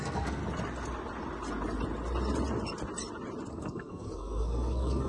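Heavy earthmoving machine's diesel engine running with a deep rumble, easing off for a moment past the middle and building up again about four and a half seconds in.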